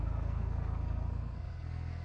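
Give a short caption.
Farm tractor engine running steadily as the tractor drives uphill with a full front-loader bucket of wood chips.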